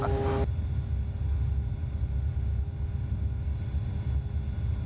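Evektor SportStar's Rotax 912 flat-four engine and propeller droning steadily in cruise, heard inside the cabin as a low drone with a faint steady hum above it. A hiss in the upper range cuts off suddenly under a second in.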